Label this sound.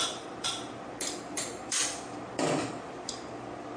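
heating ghee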